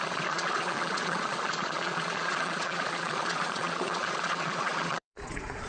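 Liquid nitrogen boiling off in a stainless steel bowl: a steady hiss with fine crackling. It cuts off abruptly near the end, followed by a quieter stretch.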